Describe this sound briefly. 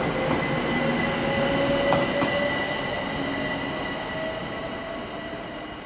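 ÖBB Talent electric multiple unit pulling away and accelerating, its electric drive whining and rising in pitch over a steady high whine.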